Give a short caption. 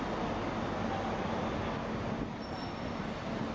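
High Speed Train (Class 43 diesel power car with Mark 3 coaches) moving slowly alongside the platform, its engine and wheels on the rails running steadily.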